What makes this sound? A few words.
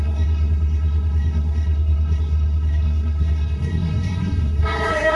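locomotive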